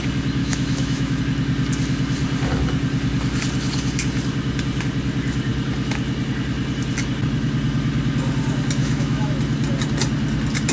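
A small motor running steadily with a fast, even pulse, with a few light clicks and taps over it, the sharpest about four seconds in and twice near the end.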